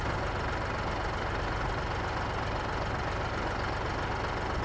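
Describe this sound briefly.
Three-cylinder tractor diesel idling steadily, with a few short, dull thumps scattered through it.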